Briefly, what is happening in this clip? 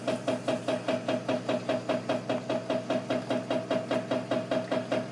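Motor-driven wave concentrating table running.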